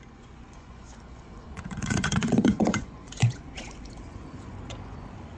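A small die-cast toy car clattering down a ramp of wooden craft sticks, a fast run of clicks lasting about a second, then one short plop as it drops into the pool water.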